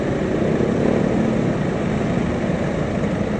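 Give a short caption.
Steady roadside traffic noise with a vehicle engine running.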